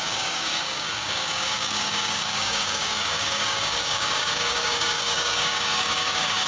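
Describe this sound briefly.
Sawmill band saw cutting lengthwise through a pine log: a steady, high-pitched sawing noise.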